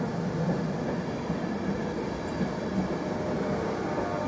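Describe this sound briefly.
A train of LNER Mark 4 passenger coaches running past along the platform, steel wheels on the rails, with some clickety-clack.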